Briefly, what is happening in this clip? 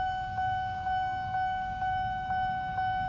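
Railroad level-crossing warning bell ringing steadily in an even, repeating pulse.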